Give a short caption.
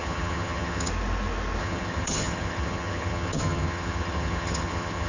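Computer mouse clicking.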